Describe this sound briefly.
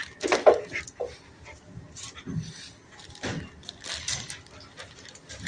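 A dog moving about a kennel floor, sniffing as it searches.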